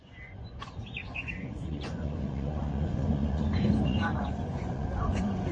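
A convoy of Toyota Land Cruiser SUVs approaching on a dirt road, engine and tyre rumble growing steadily louder. Birds chirp briefly now and then.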